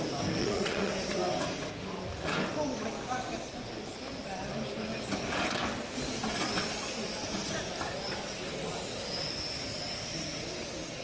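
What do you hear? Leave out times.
Electric RC trucks racing, their motors giving a high whine that rises and falls, with a few sharp knocks along the way and voices in the background.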